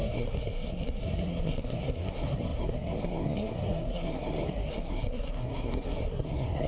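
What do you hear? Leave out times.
A 1986 Porsche 944's normally aspirated four-cylinder engine under hard track driving, heard from inside the cabin: the engine note climbs steadily under acceleration and steps down at gear changes.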